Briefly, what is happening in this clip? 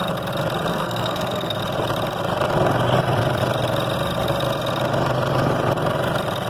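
Scroll saw running steadily, its blade cutting through a wood blank.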